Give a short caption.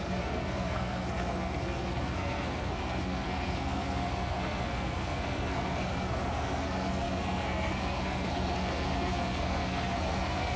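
Vintage Ferguson tractor engine running steadily at a constant speed.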